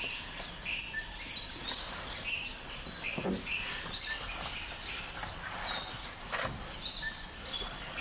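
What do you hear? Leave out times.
Forest ambience.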